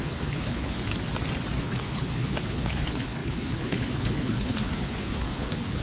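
Steady rain falling on wet leaf litter, with scattered individual drops ticking through it.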